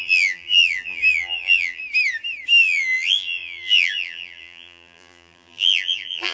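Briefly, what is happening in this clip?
A trending dog-reaction sound played from a phone speaker: rapid high whistle-like chirps, trills and sliding notes.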